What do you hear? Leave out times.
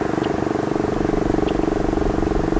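Federal Signal STL-10 outdoor warning siren sounding its steady full-alert tone.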